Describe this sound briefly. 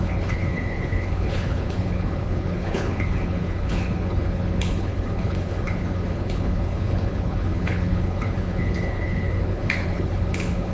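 Steady low hum of a ship's machinery and ventilation, heard on the bridge. A few short high beeps and scattered clicks come through it.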